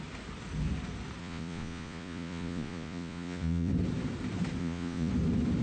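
Rolling thunder from a thunderstorm, a low rumble that swells loudest about three and a half seconds in and builds again near the end, over steady rain.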